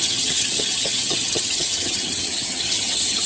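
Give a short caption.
Bathroom sink tap running steadily into the basin as the face is wetted before a shave, with a few faint ticks and splashes.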